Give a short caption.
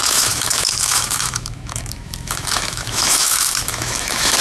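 Plastic cereal bag crinkling as chocolate cereal is poured from it into a ceramic bowl.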